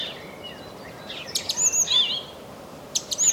Many birds today, Zoom H6 + Rode NTG4+